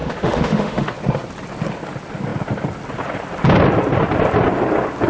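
Thunder rumbling over heavy rain, with a sudden louder thunderclap about three and a half seconds in.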